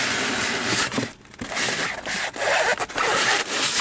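Polystyrene foam packing blocks scraping and rubbing against each other as they are worked apart. A steady scraping noise runs for about a second, there is a brief pause, then more uneven scrapes follow.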